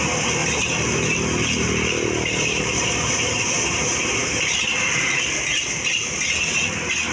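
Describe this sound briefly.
Nasi goreng stir-fried in a steel wok: the metal spatula scrapes and clanks against the wok over and over as the rice sizzles, over the steady rush of the gas burner beneath.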